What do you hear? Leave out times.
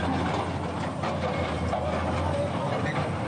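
Diesel engine of a Komatsu PC210 hydraulic excavator running close by, a steady low hum under a dense clatter of knocks and rattles.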